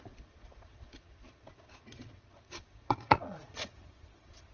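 Scraping and light clinking of refractory bricks being lifted off the top of a raku kiln built into an oil drum, with a louder clatter and brief ring a little after three seconds in.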